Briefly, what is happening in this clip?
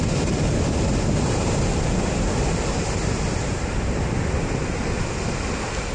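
Sea surf breaking against flat rock ledges and washing across the rock shelf in a continuous rush of noise.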